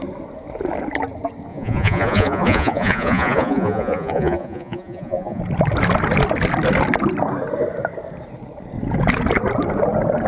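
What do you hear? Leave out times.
Scuba divers' exhaled bubbles rushing out of their regulators underwater.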